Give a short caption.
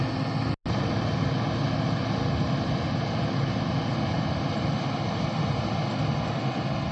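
An 8070 combine harvester working in a rice field, its engine and threshing machinery giving a steady drone with a constant hum, slowly growing fainter as it moves away.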